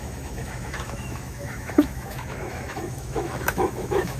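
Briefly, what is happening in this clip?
A Great Dane sniffing and breathing close by, nose to the dirt, with a few short scuffs.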